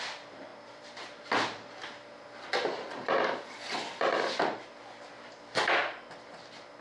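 Cut wooden boards being handled, slid and set down on the workbench: about a dozen irregular wooden knocks and short scrapes, the loudest about five and a half seconds in.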